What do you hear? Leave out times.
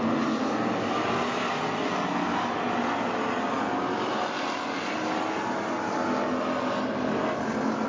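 A pack of WISSOTA street stock race cars with V8 engines racing laps on a dirt oval. It is a continuous, loud mix of several engines at once, their overlapping pitches wavering up and down as the cars go around.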